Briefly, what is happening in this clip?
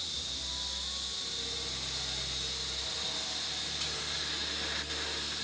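Märklin Z-scale model trains running: a steady high-pitched whine over hiss, with a low motor hum that shifts in pitch.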